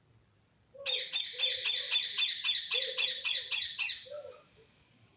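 Alexandrine parakeet giving a rapid run of high, repeated calls, about four a second, starting just over half a second in and lasting about three seconds.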